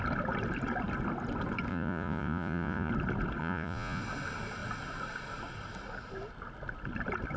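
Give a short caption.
Underwater sound of a scuba dive.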